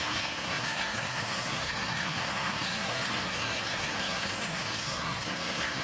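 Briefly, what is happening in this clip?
Tractor engine running under load to drive a forestry mulcher with free-swinging forged steel hammers on a spinning rotor, shredding brush and branches; a steady, loud mix of engine and rotor noise.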